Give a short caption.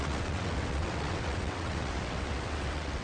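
Giant ocean wave breaking.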